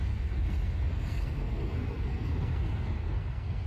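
Autorack freight cars rolling past on the near track: a steady, loud rumble of steel wheels on rail.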